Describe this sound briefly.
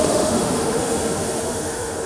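Steady whooshing machinery noise in a workshop.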